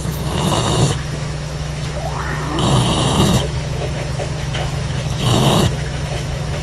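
A bulldog-type dog making three short, breathy snorts a few seconds apart.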